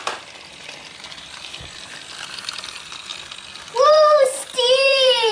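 Battery-powered TrackMaster Thomas toy engine running on plastic track, its small motor and gears giving a steady ratcheting whir as it climbs. About four seconds in, a child's high voice comes in over it with long, sliding calls.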